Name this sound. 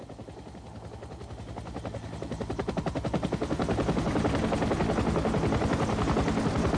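helicopter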